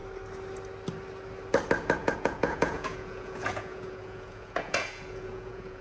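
Wooden spatula knocking and scraping against a metal cooking pot while okra soup is stirred, with a quick run of taps about two seconds in. A few single clinks follow later as a glass pot lid is handled and set on the pot.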